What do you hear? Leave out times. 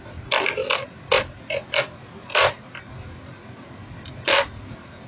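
Hard plastic Hess toy police car being handled and turned over in the hand: a string of irregular clicks and knocks.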